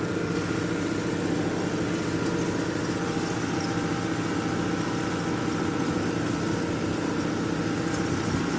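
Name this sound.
toy tractor motor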